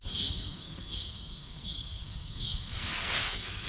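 Outdoor summer field ambience: insects keep up a steady high-pitched drone, with a short chirp repeating about every 0.7 s, over a low wind rumble on the microphone. A broader rush of noise comes in near the end.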